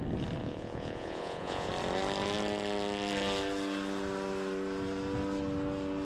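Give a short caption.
Radio-controlled MXS aerobatic airplane's engine and propeller droning overhead, the pitch rising and falling as it manoeuvres.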